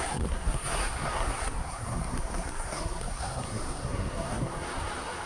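Fishing boat's engine running at speed with rushing water and heavy wind buffeting on the microphone. About four and a half seconds in, the buffeting eases and a steady low engine hum comes through.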